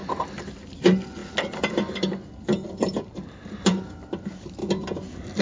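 Irregular clicks, taps and scrapes of an H4 LED bulb's metal base being worked by hand into the bulb socket of a car headlight housing.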